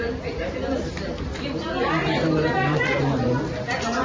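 Several people chatting over one another, a mixed conversation with no single clear speaker, growing louder about halfway through.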